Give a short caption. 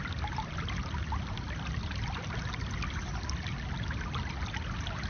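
Shallow stream flowing over a stony bed: a steady trickling and splashing of water.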